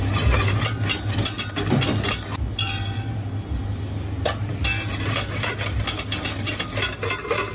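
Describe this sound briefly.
Wire balloon whisk beating egg yolk in a stainless steel bowl.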